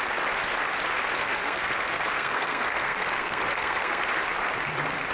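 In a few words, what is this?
audience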